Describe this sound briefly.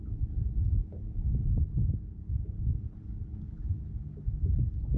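Irregular low rumbling gusts of wind buffeting the camera microphone, over a steady low hum.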